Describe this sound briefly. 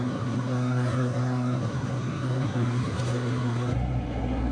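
Skid-steer loader's engine running steadily.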